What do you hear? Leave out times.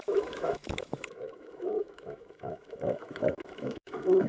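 Sound picked up by a camera under water.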